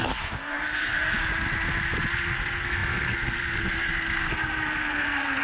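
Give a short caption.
Zipline trolley's pulleys running along the steel cable.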